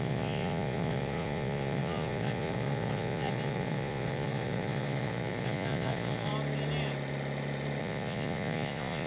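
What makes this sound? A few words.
motorcycle engine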